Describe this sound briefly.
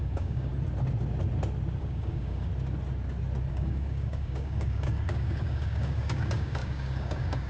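Miniature ride-on park train running along its track, with a steady low rumble from the wheels and train and scattered clicks.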